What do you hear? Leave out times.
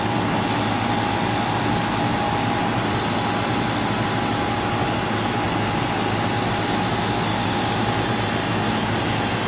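Outdoor condenser unit of a 1999 Arcoaire 3-ton central air conditioner with a Copeland scroll compressor, running steadily just after starting up. An even fan rush with a steady hum in it.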